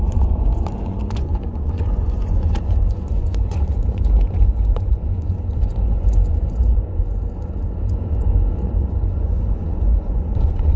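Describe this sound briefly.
Low, steady rumble of road and engine noise inside a car's cabin while driving.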